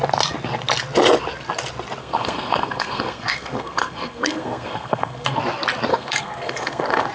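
Close-up mouth sounds of a person eating by hand, picked up by a clip-on microphone: wet chewing and lip smacks with many short irregular clicks. The sharpest click comes just before one and a half seconds in.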